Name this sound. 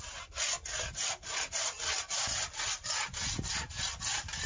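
handsaw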